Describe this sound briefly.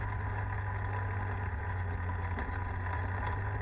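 Polaris RZR side-by-side engine running as it drives along a dirt trail.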